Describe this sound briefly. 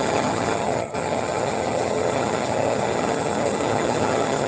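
Bench drill press motor starting and running steadily with a low hum, spinning a fire piston's metal rod while a file is held against the rod's tip to cut an O-ring groove.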